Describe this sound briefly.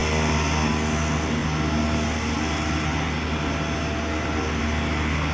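Twin Commander turboprop's Garrett TPE331 engines running on the ground, a loud steady drone that holds one constant pitch.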